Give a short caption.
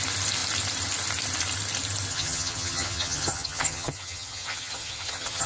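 Tempering for rasam: mustard seeds, cumin seeds, curry leaves and coriander leaves sizzling in hot ghee in a pan, stirred, with scattered sharp pops.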